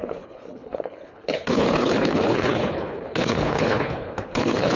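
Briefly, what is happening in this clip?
Close automatic gunfire in long sustained bursts.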